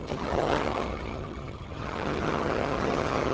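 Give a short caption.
Gulf of Mexico waves breaking and washing up the beach in swells.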